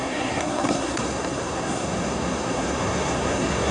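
A man's heavy breathing from climbing a steep slope, over a steady background noise, with one small click about a second in.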